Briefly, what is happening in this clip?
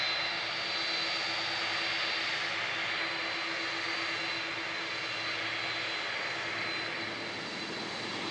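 Boeing 767-300ER twin jet engines running at low power as the airliner taxis past: a steady whine with high tones over a low hum.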